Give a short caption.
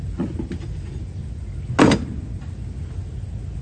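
Hand tools and tractor parts being handled during a repair.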